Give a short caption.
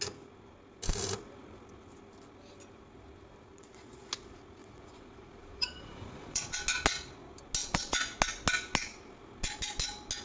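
Metal knocking and clinking as fittings and a small steel rod are worked against a stainless steel flagpole tube.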